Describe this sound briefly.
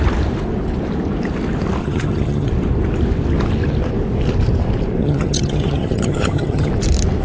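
A spinning reel and rod being handled.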